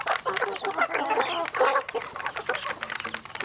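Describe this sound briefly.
A flock of chickens feeding together at a trough: many quick pecking clicks against the trough, with clucking and soft calls throughout.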